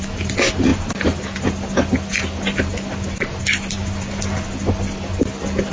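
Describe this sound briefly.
Close-miked chewing and biting of a soft cream-filled crepe pastry: irregular wet mouth clicks.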